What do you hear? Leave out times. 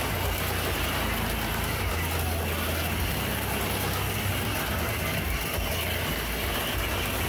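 HO slot cars running on a plastic track, their small electric motors whirring steadily with slight rises and falls as the racers work the throttles.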